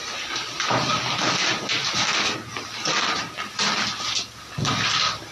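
Footsteps shuffling and scuffing on a gritty, dusty floor, an irregular scrape about once or twice a second.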